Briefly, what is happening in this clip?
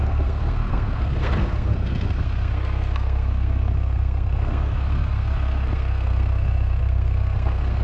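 Motor vehicle engine running steadily with a deep hum.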